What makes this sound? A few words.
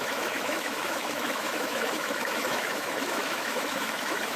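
stream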